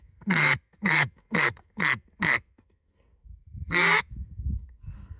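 Mallard duck call blown in a descending call: a long, loud hen quack and then five shorter quacks at about two a second, each quack falling in pitch, then one more single quack about four seconds in.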